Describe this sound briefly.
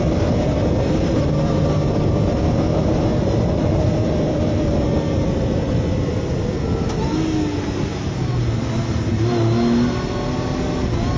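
Yamaha YXZ1000R side-by-side's three-cylinder engine running hard at trail speed, with a steady rush of wind and tyre noise.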